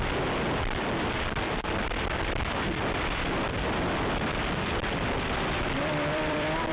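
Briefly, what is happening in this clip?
Snowmobile engine running under way, loud, mixed with heavy wind noise on the microphone.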